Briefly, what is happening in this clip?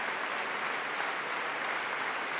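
Large concert audience applauding steadily, a long unbroken ovation.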